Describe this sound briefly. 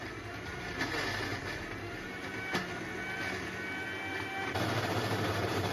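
Panasonic mixer grinder motor running at speed, grinding soaked urad dal into a wet paste.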